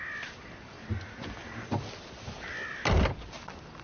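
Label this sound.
car tailgate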